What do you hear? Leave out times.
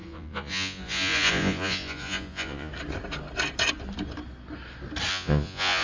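Bolts and nuts being worked by hand into a rowing machine's steel frame plate: repeated small metal clicks and rubbing.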